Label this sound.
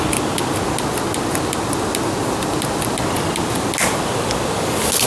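scissors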